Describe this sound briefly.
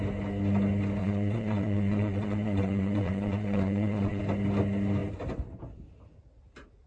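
Hoover DynamicNext front-loading washing machine turning its drum during a cotton 40 °C main wash.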